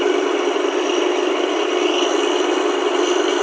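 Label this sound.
drilling rig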